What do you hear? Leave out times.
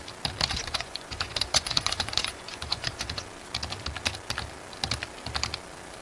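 Typing on a computer keyboard.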